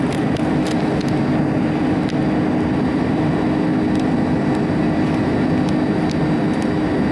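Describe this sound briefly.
Airbus A310's wing-mounted turbofan engines at takeoff thrust, heard inside the cabin just above the wing.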